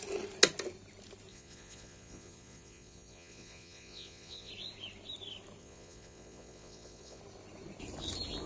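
A steel spatula scrapes and clinks against a metal kadhai of curry, with one sharp clink about half a second in. Faint bird chirps follow in the middle, and a soft hiss swells near the end.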